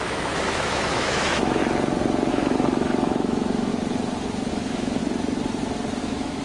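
Rushing floodwater for about two seconds, then an abrupt change to a helicopter's engine and rotor running with a steady, fast-pulsing drone.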